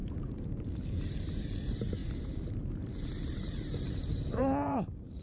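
Low wind rumble on the microphone, with two spells of high hiss of about a second and a half to two seconds each. A short shout that rises and falls in pitch comes about four and a half seconds in.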